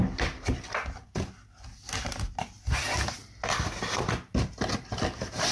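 A deck of divination cards and its cardboard box handled on a table: cards shuffled and tapped, giving a string of sharp clicks and taps with a louder knock just after the start.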